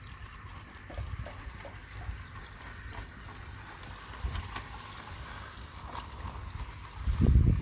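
Water trickling steadily, with a few faint clicks and a louder low rumble near the end.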